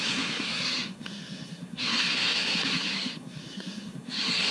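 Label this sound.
breathing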